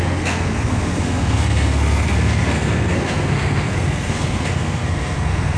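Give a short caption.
Freight train rolling slowly, a steady low rumble with a diesel locomotive drone under it, with a few faint clicks from the cars.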